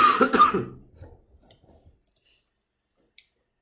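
A person coughing right at the start, loud at first and dying away within about two seconds.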